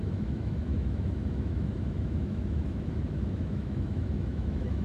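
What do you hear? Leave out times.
Airliner cabin noise on final approach for landing: a steady low roar of engines and airflow heard from a window seat.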